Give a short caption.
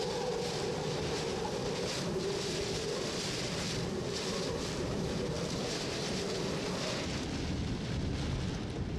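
Hurricane-force wind and heavy, wind-driven rain blowing hard and without let-up, with wind buffeting the microphone; the sound shifts abruptly a few times.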